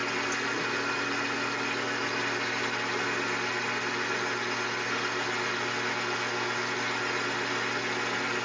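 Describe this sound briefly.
Drill press running steadily as a twist drill bit is fed into a cast-iron cylinder head casting. The motor gives a constant hum under a grinding cutting noise, with a few faint high squeals now and then.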